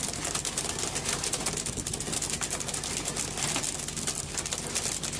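Boat engine running steadily, with a constant high hiss over it.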